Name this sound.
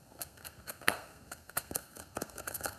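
eyeshadow scraping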